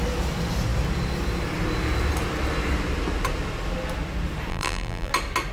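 Steady low background rumble, with a few sharp metal clinks near the end as a steel punch is set against the end of a scooter's bent crankshaft, ready for light hammer taps to straighten it.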